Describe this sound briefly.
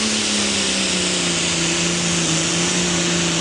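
International Harvester 1066 pulling tractor's turbocharged diesel engine running flat out under load on a pull.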